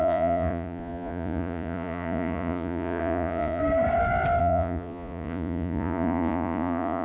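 Young cattle mooing: about four long calls in turn, some high-pitched and some deep, each lasting one to two seconds.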